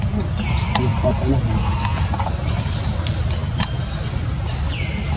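Forest ambience: a steady low rumble under a thin, steady high drone, with two short chirps that fall in pitch and a few sharp clicks.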